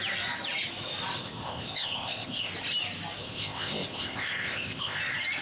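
Small birds chirping faintly, a scattering of short high chirps over a low background hiss.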